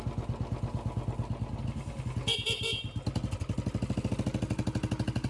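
Small motorbike engine idling close by with a steady rapid pulse. About two and a half seconds in, a horn gives three quick beeps.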